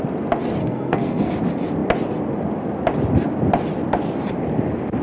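Chalk writing on a chalkboard: faint scraping strokes with a series of sharp taps as the chalk strikes the board.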